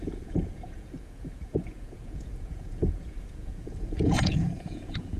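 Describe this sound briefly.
Muffled underwater sound recorded by an action camera in its waterproof housing: water rushing and gurgling.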